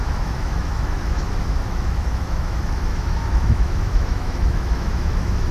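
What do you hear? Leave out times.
Steady low rumbling outdoor background noise.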